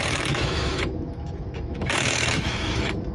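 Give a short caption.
Cordless impact wrench loosening the lug nuts on a car's front wheel.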